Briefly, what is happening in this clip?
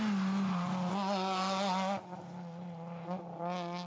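Rally car driving past at speed with its engine at high revs.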